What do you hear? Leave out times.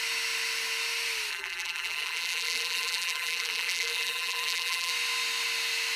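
Small carving chainsaw running at high, steady revs while it cuts feather grooves into wood.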